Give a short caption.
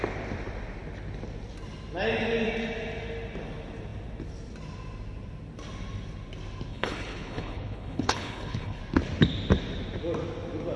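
Badminton rackets striking a shuttlecock in a rally.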